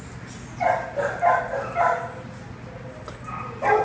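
A dog in a shelter kennel barking and yipping: a quick run of about five short barks starting about a second in, and another bark near the end.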